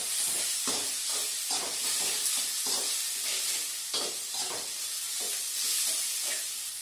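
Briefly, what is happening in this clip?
Onions, tomato and chillies sizzling in oil in a steel kadai while a spoon stirs them, scraping and clinking against the pan in an irregular rhythm.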